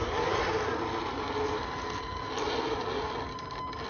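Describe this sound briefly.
Electric drivetrain of a Tamiya King Hauler RC truck on off-road wheels, its motor and gearbox whining unevenly as it crawls and spins through mud.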